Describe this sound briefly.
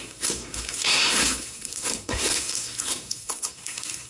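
Hands squeezing, pressing and stretching a thick glossy slime, giving irregular sticky crackles and squelches.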